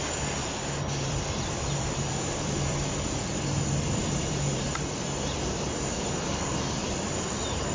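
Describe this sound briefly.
Sikorsky S-92 twin-turboshaft search and rescue helicopter flying past.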